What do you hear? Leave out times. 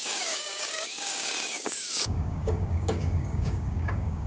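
Angle grinder with a cut-off wheel cutting across the brass threads of a drain-valve fitting clamped in a vise; its whine dips and rises as the wheel bites.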